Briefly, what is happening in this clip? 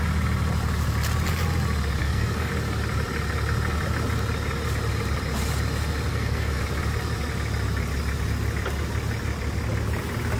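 Off-road 4x4 vehicle's engine running steadily at low revs.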